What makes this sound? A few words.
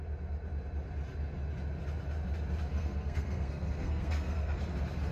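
freight train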